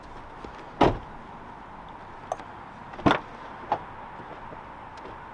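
Two loud thumps about two seconds apart, with a couple of lighter clicks between and after them.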